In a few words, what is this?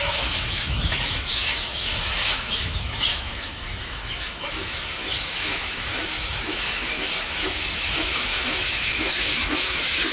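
scattered grain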